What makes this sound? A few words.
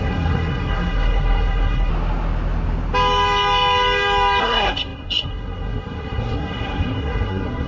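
tractor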